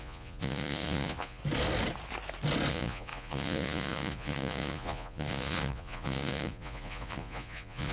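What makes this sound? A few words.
sewing machine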